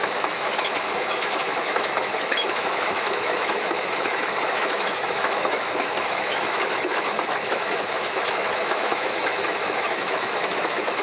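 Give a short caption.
1883 Hunslet narrow-gauge steam locomotive running steadily along the line, heard close up from its tender: a constant clatter of wheels and motion over the rails.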